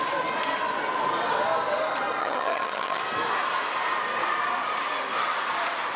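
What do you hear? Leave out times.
Arena crowd cheering and shouting with applause, many voices overlapping throughout.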